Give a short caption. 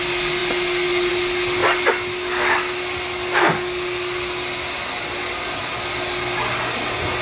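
A motor runs steadily throughout, an even whooshing drone with a hum and a thin high whine, the sound of a vacuum or blower type machine. About a dozen short squeaks and taps break through it, from a wet sponge and towel working over the car's glass and paint.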